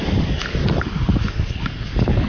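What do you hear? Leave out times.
Wind buffeting the microphone over small waves washing onto a sandy beach.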